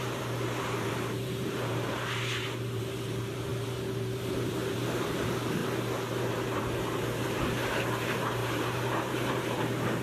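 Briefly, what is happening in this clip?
Pet grooming blow dryer running steadily: a constant motor hum under a rush of air, blowing on a freshly bathed dog's coat.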